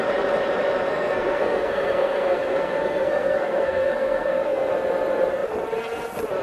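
ION Alpha battery-powered electric ice auger drilling through lake ice: a steady motor whine. The pitch drops for about a second near the end, then comes back up.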